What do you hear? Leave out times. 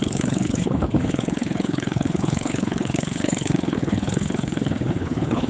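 Honda Supra underbone motorcycle's single-cylinder four-stroke engine running steadily while riding along a lane.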